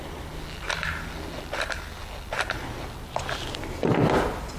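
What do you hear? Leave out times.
Hands gluing baubles onto branches with a hot glue gun: scattered small clicks and taps.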